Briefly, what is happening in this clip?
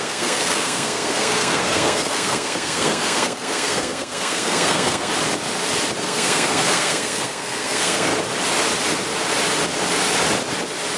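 Motorboat underway at speed: wind buffeting the microphone and water rushing and spraying off the hull and wake, loud and gusty, with a faint steady engine hum underneath.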